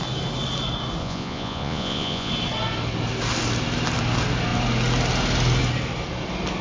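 A low, steady engine hum that swells to its loudest about five and a half seconds in and then eases, with a few brief rushes of noise.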